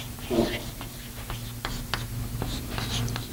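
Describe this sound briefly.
Chalk writing on a blackboard: faint scratching strokes and sharp taps as words are written, over a steady low hum. A brief low sound.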